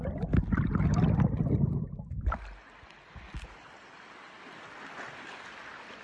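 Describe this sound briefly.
Shallow seawater sloshing and splashing around a microphone held at the water's surface.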